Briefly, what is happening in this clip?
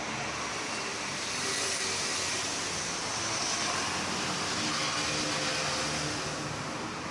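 Toyota Vios inline-four engine running steadily at idle, heard at the tailpipe through an aftermarket Mugen-style stainless rear muffler.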